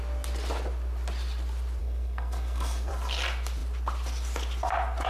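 Paper being handled by hands in plastic gloves: a card freshly cut from a sheet is lifted out and set down on a cutting mat, with soft rustles and light taps, the loudest cluster a little after four and a half seconds in.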